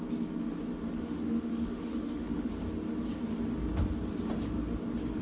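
An engine running steadily at idle, a low even hum with a few faint ticks over it.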